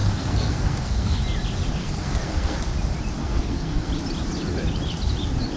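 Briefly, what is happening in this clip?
Outdoor ambience: a steady low rumble of wind on the microphone, with faint, short, high bird chirps now and then.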